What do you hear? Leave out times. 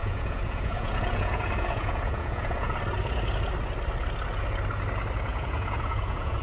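Class 37 diesel locomotives' English Electric engines heard in the distance as they pull away: a steady deep rumble.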